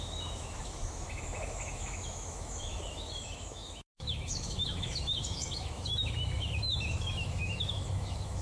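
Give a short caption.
Small songbirds chirping and singing busily over a low steady rumble.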